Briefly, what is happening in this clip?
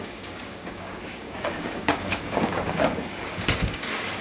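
Cardboard product box being handled and turned over.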